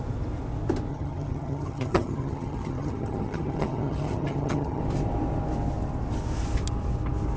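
Bus engine running, heard from inside the cabin: a steady low rumble with a faint steady whine, and a few sharp clicks and knocks.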